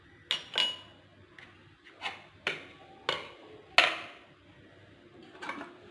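Stainless steel puttu tube and its metal cap clanking and knocking against a ceramic plate as steamed puttu is unmoulded: about seven sharp knocks, the loudest a little past three and a half seconds in.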